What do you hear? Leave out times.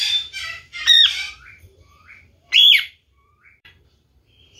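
Cockatiel calling: a string of short whistled notes, several rising in pitch.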